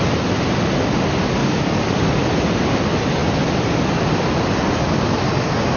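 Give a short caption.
Tall mountain waterfall plunging onto rocks: a loud, steady rush of falling water.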